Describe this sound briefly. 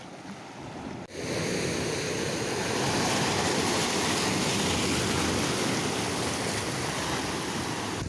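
Sea water washing and lapping over a rocky shore and tide pools.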